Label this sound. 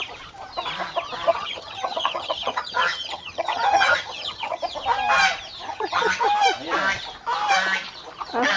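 goose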